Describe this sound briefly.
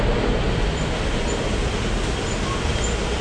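Moving passenger train running, heard from on board: loud rumble with rattling clatter while passing through the door between cars.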